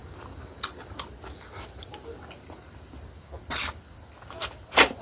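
Close-up eating sounds of a person chewing pork and snails: scattered wet mouth clicks and smacks, with three louder short smacking bursts in the last two seconds.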